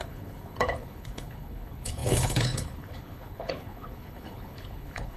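A whisk clicking and scraping against a small saucepan as coconut cream and rice flour are whisked together, with scattered taps and a louder clatter about two seconds in.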